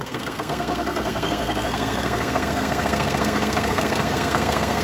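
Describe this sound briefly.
Baby Lock Ellisimo computerized sewing machine running a straight stitch.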